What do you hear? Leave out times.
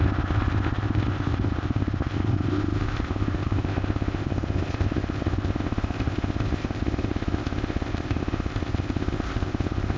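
KTM XC-F 350 single-cylinder four-stroke dirt bike engine running under load on a trail ride, its note rising and falling with the throttle.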